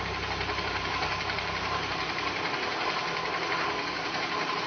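Helicopter in flight, heard from inside the cabin: a steady engine drone with a rapid pulsing, the lowest hum easing off about halfway through.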